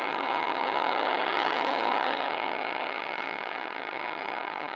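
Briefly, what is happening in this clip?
A Supermarine Spitfire and a Hawker Hurricane flying past together overhead, their WW2 piston engines running steadily.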